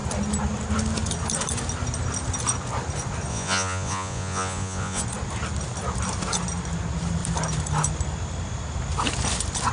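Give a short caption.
Two dogs play-fighting: long, low growls that rise and fall in pitch, with scattered sharp clacks from their scuffling now and then.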